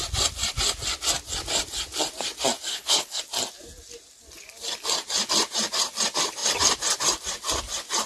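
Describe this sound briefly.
Hand saw cutting through wood in quick, even back-and-forth strokes, in several bouts with short pauses between them.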